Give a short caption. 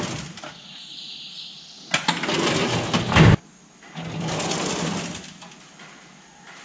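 Steel tool-box drawers sliding open and shut on their runners, one after another, each stroke a rolling rumble that often ends in a sharp metal clunk as the drawer stops.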